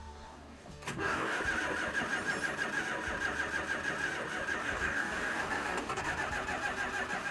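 Ford E-350 school bus engine cranking and starting, then running loudly with a rapid pulsing beat; it starts about half a second in and cuts off at the end.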